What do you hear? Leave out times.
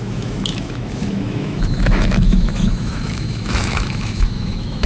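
Close-miked eating sounds: fingers handling and tearing puffy fried bhatura bread and mouth chewing.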